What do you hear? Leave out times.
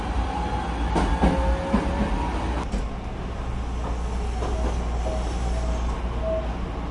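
Hankyu electric train pulling away and running, with a steady low rumble.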